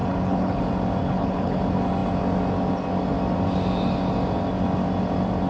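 Steady mechanical hum: a low drone with several unchanging tones over a faint even hiss.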